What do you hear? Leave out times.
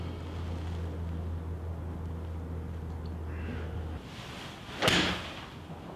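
Golf iron striking a ball off an artificial turf hitting mat.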